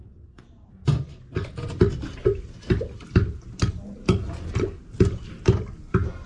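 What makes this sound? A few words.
mortar and pestle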